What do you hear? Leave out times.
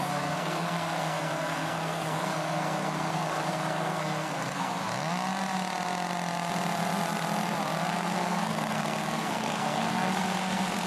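Several chainsaws fitted with carving bars running at once, their engines revving up and down as they cut into wood.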